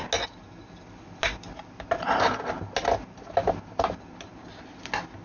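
Light clicks and rustles of small plastic parts being handled: a small wire connector pushed into its connector block and the side grip panel of an FrSky Tandem X20 Pro transmitter fitted back onto the case. One sharp click about a second in stands out, with a brief rustle soon after and a few lighter clicks later.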